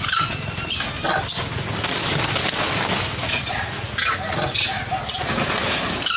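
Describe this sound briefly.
A dog barking and whining, mixed with repeated short crackling rustles of dry palm-leaf thatch.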